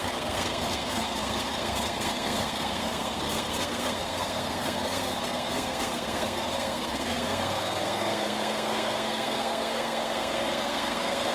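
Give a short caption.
Onan engine of a 1972 Cushman pickup running steadily on a freshly rebuilt carburetor, its speed shifting slightly a couple of times. The owner has messed up the throttle linkage, so stepping on the gas does almost nothing.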